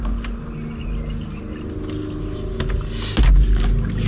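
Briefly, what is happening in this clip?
An engine idling steadily with a low, even hum.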